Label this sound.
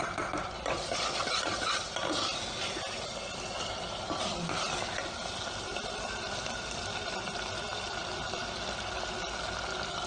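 hand blender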